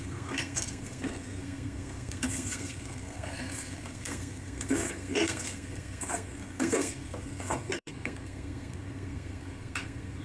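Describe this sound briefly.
Stainless-steel kadai clinking and knocking as poha upma is stirred in it and the pan is handled.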